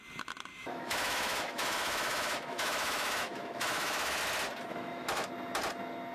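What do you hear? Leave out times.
Automatic gunfire in rapid bursts from a door-mounted machine gun and Kalashnikov-type rifles fired from inside a helicopter cabin, over the steady drone of the helicopter's engines and rotor.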